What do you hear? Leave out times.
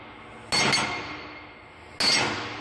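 Hammer striking a lined steel test plate in an impact test.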